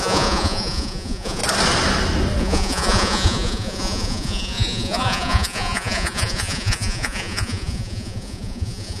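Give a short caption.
Squash ball thudding against the court walls during play, among crowd voices echoing in a large hall.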